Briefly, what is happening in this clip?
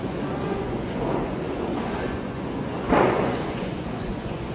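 Steady low rumble and rustle of a church's room noise.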